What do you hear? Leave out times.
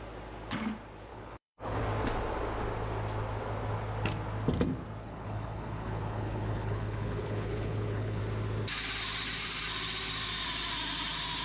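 Hand-held power drill running in spurts, its pitch rising and falling, with a few knocks from the work and a steady low hum throughout.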